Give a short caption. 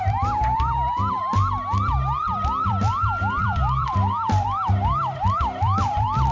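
Police car sirens sounding together.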